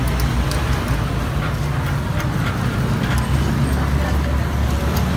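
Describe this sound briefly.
Takoyaki pan at a street stall: light, irregular clicks of a metal pick turning the balls in the pan, over a steady low rumble and background voices.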